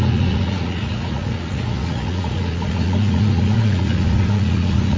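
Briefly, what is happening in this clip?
Boston Whaler Outrage's outboard motor running at low speed.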